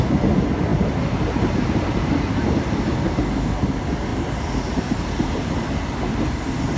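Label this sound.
train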